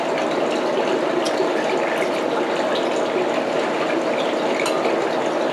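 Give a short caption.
Steady rushing background noise, with scattered small clicks and clinks of a metal fork against glass dishes during eating.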